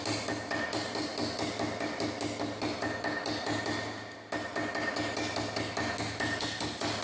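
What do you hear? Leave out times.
A wooden mallet taps a thin rolled galvanized iron sheet over a round stake, closing it into a cylinder.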